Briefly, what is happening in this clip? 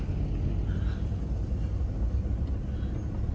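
Steady low rumble of a truck's engine and tyres, heard from inside the cab while it drives slowly over a gravel lot.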